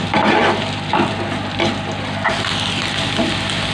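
Chopped onions and green chillies frying in hot oil in a non-stick frying pan with a steady sizzle, stirred with a wooden spatula that scrapes across the pan several times.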